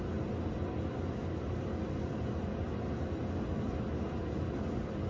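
Steady low mechanical drone of running machinery, unchanging throughout.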